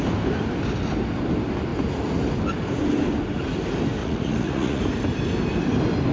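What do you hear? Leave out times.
Freight train's autorack cars rolling past at close range: a steady rumble and rattle of steel wheels on rail.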